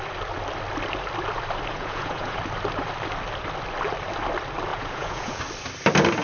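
Steady rushing of flowing water, with a short, loud burst of noise about six seconds in.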